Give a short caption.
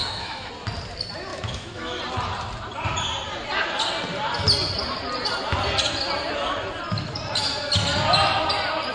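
A basketball dribbled on a hardwood gym floor in live play, repeated thuds echoing in a large gym, under the shouts and talk of players, coaches and spectators.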